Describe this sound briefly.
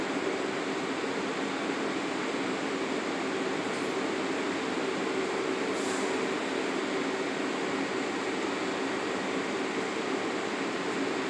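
A New York City Subway R62A shuttle train standing at the platform with its doors open. Its on-board equipment gives a steady hum over a continuous rushing noise.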